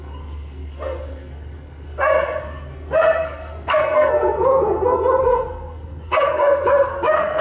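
A dog barking and yelping in short calls. One longer, wavering call comes in the middle, and a quick run of four barks follows near the end.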